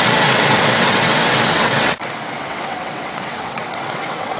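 Riding lawn mower engines running loud and steady at racing speed, then cut off abruptly about two seconds in, leaving a quieter outdoor background.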